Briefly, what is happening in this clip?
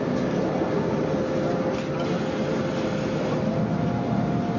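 Steady running noise of automatic shirt-ironing machines on a laundry floor.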